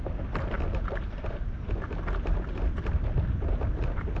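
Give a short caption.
Mountain bike riding over a rough forest trail: wind rumbling on the microphone, with many irregular clicks and rattles from the tyres and bike over the ground.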